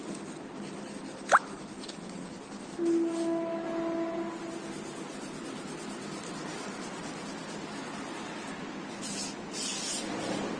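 Fingers rubbing and blending pastel shading on paper, a soft, continuous scratchy rubbing with a few stronger strokes near the end. There is a brief sharp chirp about one and a half seconds in, and a steady held tone for about two seconds starting a little after two and a half seconds in.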